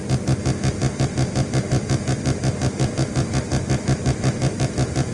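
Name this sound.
buzz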